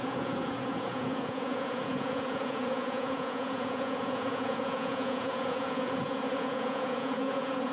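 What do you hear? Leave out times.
A swarm of honeybees buzzing in a steady, many-voiced drone as the bees crowd and fly around the entrance of their new hive, many fanning their wings there.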